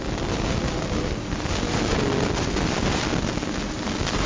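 Scratchy, irregular strokes of writing on a surface, over a steady low rumble of background noise.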